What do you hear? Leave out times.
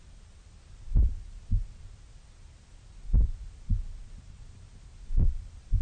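A human heart heard through a stethoscope on the chest.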